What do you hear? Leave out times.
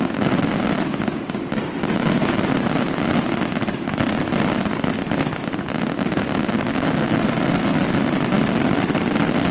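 Dense, unbroken barrage of aerial firework shells bursting, with overlapping bangs and crackling and no pauses.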